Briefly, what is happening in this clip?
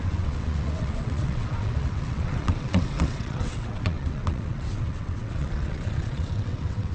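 Roadside street ambience.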